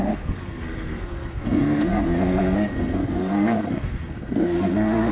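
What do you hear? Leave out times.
Dirt bike engine revving in repeated bursts, the pitch climbing through each burst and falling away between them as the throttle is opened and closed.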